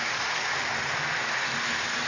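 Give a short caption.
Model train running on the layout's track: a steady rolling rumble of wheels on rails and the motor's whirr, with irregular low knocks.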